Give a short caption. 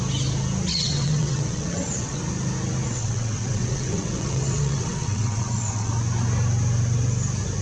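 Purple-rumped sunbird calling: a quick run of high twittering notes.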